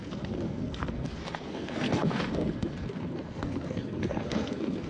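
Wind buffeting the microphone over water lapping against a kayak, with a few light knocks near the middle.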